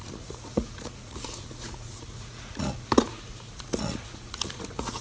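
Hands kneading and squeezing soft play dough made of cornstarch and hair conditioner, with quiet squishes and a few soft knocks on the table, the loudest about two and a half seconds in, over a faint steady low hum.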